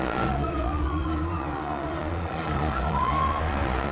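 Film soundtrack played through a home cinema surround system and heard in the room: a car's low engine rumble with siren wails gliding up and down over it.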